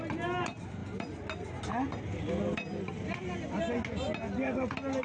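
Irregular sharp knocks and clinks of a butcher's cleaver on a wooden chopping block, about a dozen over a few seconds, with people talking in the background.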